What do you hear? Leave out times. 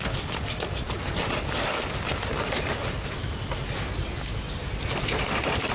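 Knife blade sawing and scraping through a crocodile's scaly hide.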